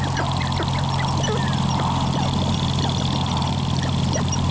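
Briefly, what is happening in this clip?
Sharp-tailed grouse calling on a lek.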